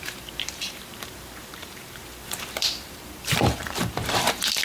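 Thick clear slime being kneaded and stretched by hand, giving small sticky clicks and wet squelching pops; the loudest squelches come in the last second and a half.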